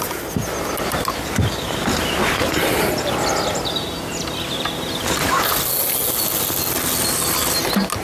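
A fishing rod being cast with a spinning reel: a few light clicks as the reel is handled, then a rising rush of hiss from about five and a half seconds in as the float rig is swung out, and a sharp click near the end.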